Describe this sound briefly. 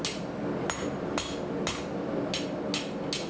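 Hand hammer forging hot rebar on a steel anvil, shaping a scroll.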